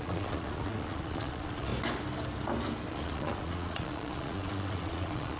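Chicken teriyaki with onion and bell peppers sizzling in its sauce in a non-stick wok, stirred with a metal spatula. The spatula clicks and scrapes against the pan several times between about one and a half and three and a half seconds in.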